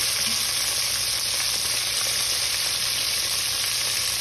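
Battered jackfruit pieces deep-frying in hot oil on high heat: a steady, even sizzle.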